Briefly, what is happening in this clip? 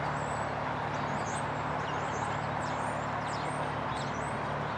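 Steady low drone of a pair of GE Evolution-series diesel locomotives hauling a freight train toward the listener, over a broad rumble of the approaching train. Small birds chirp repeatedly over it in short high notes.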